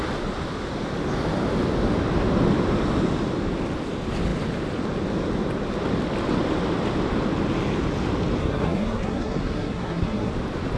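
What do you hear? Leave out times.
Black Sea surf rolling in heavily on the shore in a continuous wash that swells and eases, with wind buffeting the microphone.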